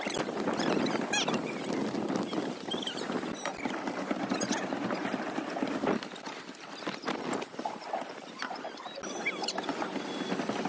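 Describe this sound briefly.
Pedal boat under way: its paddle wheel churning and splashing water, with irregular knocks and a few short squeaks from the pedalling.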